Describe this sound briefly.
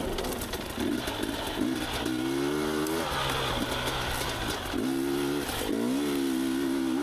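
Husqvarna TE250i two-stroke enduro motorcycle engine being ridden.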